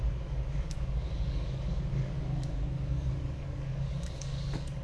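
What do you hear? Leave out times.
Low, steady rumble with a constant hum above it, swelling and easing a little in loudness.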